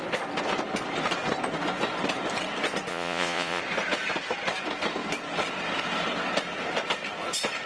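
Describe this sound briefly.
A rake of BR Mark 1 passenger coaches rolling past close by, the wheels clicking and clattering over the rail joints and points.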